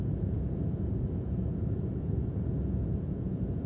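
Airliner cabin noise in flight: a steady low roar of engines and air rushing past the fuselage, heard from a window seat over the wing.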